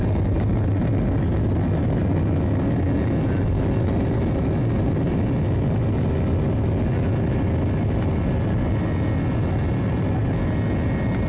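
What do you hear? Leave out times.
Boeing 737 jet engines at takeoff thrust, heard inside the cabin as a loud, steady low rumble during the takeoff roll and lift-off.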